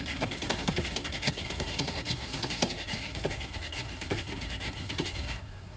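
Detroit Diesel engine of an old box van running roughly on ether just after a cold start, a fast, rasping clatter that thins out and drops a little near the end, as the engine struggles to keep running.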